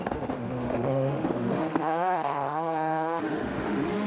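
Skoda Octavia WRC rally car driven hard, its engine revving and falling repeatedly with throttle and gear changes, the pitch climbing about one and a half seconds in and dropping back near the end.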